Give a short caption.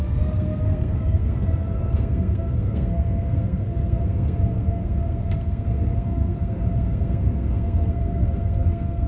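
Boeing 787-9's turbofan engines spooling up to takeoff thrust, heard from inside the cabin.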